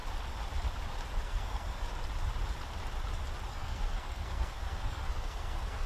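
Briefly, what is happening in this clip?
Steady rushing noise with a heavy low rumble that varies a little in strength.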